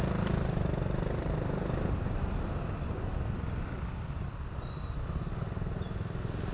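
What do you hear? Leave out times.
Riding noise from a motorcycle in traffic: the engine running under a steady low rumble of wind on the camera's microphone.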